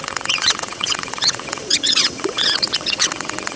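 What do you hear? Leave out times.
Small birds chirping and twittering in short calls, over a fast, dense clicking.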